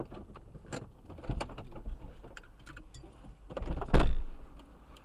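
Clicks and knocks of a car's door handle and door being worked, then a car door shut hard with a loud thump about four seconds in.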